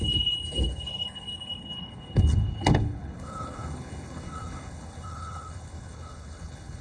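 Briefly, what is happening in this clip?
School bus emergency exit door buzzer sounding a steady high tone while the door stands open, with some thumps.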